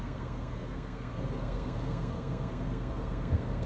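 Steady low background hum with a faint hiss, and one soft click about three and a half seconds in.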